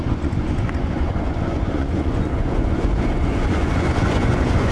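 Diesel locomotive running as it ploughs through deep snow: a steady engine drone mixed with the rushing noise of snow being thrown aside. It grows slightly louder as the locomotive comes closer.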